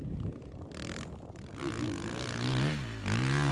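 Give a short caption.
Dirt bike engines revving hard and easing off, again and again, their pitch rising and falling as the throttle opens and closes. The sound grows loud and fades several times as bikes ride the dirt track.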